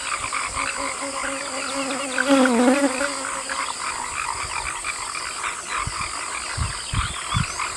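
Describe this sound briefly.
Wild bush ambience: a dense chorus of chirping calls over a steady high insect drone.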